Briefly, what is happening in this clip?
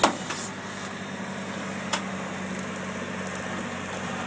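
Electric drive motors of a Tank Chair tracked all-terrain wheelchair humming steadily as it drives forward, with a few sharp knocks.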